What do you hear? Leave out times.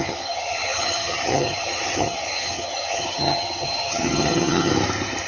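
Handheld electric mixer running steadily with a high whine as its beaters whir through strawberry cake batter in a plastic bowl, with occasional low thumps a few times along the way.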